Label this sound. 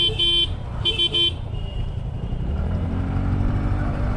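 scooter engine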